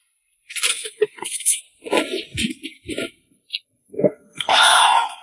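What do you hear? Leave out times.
Close-miked eating sounds of cold noodles in red chili oil being slurped up and chewed.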